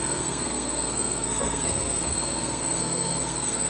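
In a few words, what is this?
washing machine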